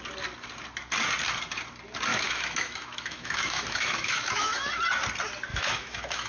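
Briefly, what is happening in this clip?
Hollow plastic ball-pit balls clattering and knocking together in irregular bursts as a toddler rummages through them.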